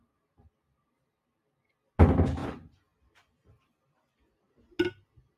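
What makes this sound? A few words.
door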